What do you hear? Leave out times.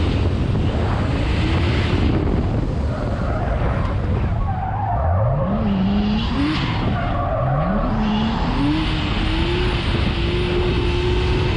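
Nissan Skyline R32 drift car's engine revving hard.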